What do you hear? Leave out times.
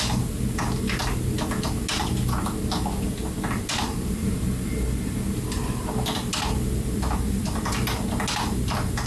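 Typing on a computer keyboard.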